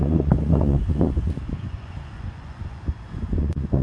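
Wind buffeting the microphone in gusts: a low rumble for about the first second and a half, easing, then rising again near the end.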